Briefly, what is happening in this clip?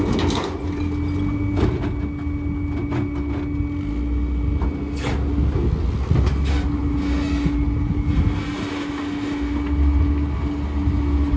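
Rear-loader garbage truck running with its hydraulics engaged: a low engine rumble under a steady hum that holds, breaks off briefly.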